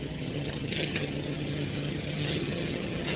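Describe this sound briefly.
Mini bike engines running hard in a dirt drag race.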